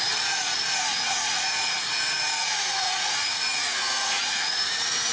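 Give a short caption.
Angle grinder with an abrasive disc grinding a steel knife blade forged from a brake disc: a continuous harsh grinding noise over the motor's high whine, which wavers up and down in pitch as the disc is pressed against the steel.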